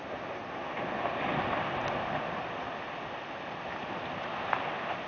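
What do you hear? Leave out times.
Perito Moreno Glacier calving: a section of the ice front breaks off and crashes into the lake.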